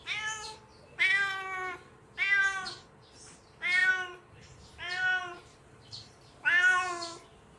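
White kitten meowing over and over, six short calls about a second apart, each slightly arching in pitch: a hungry kitten calling.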